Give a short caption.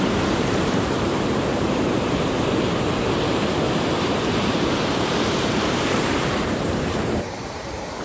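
Surf washing and breaking close by in the shallows, with wind on the microphone.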